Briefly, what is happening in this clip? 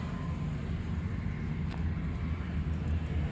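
Road traffic.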